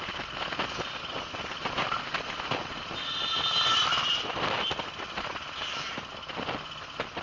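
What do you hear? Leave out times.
Royal Enfield single-cylinder four-stroke motorcycle engine running while riding, a fast steady pulsing beat mixed with wind and road noise.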